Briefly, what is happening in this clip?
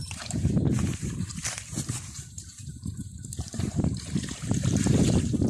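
Hands squeezing and mashing banana fruit and peels in water in a metal basin.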